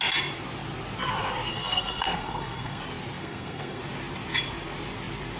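Metal fork clinking and scraping against ceramic plates as klepon balls are rolled in grated coconut: a quick pair of clinks, a short scrape ending in a ringing clink, and one more clink a couple of seconds later.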